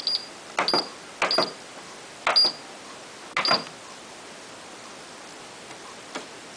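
Hotpoint Ultima WT960 washing machine control panel being operated: each press gives a click and a short high beep. There is a quick run of about five beeps near the start, then single beeps roughly once a second until about three and a half seconds in.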